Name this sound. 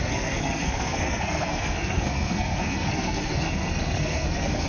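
train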